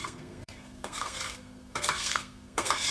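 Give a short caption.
Kitchen knife cutting set jelly in a stainless-steel plate: a series of short, irregular scrapes and taps of the blade on the metal.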